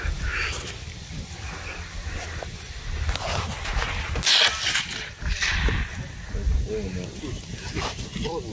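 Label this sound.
gunshot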